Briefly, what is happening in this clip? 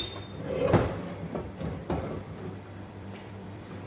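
Cookware handled at a gas stove.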